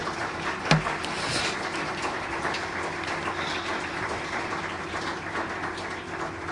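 Audience applauding with steady, dense clapping.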